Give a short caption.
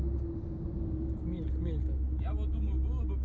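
Road noise inside a moving car's cabin: a steady low rumble from engine and tyres, with a constant hum over it. People's voices talk over the noise through much of it.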